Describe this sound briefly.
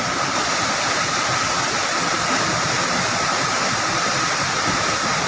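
Small waterfall pouring off a rock ledge into a pool: a steady, unbroken rush of falling water.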